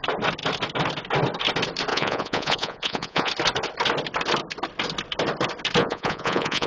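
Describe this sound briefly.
Hail and heavy rain hitting a car's roof and windshield, heard from inside the car as a dense, steady clatter of small hits.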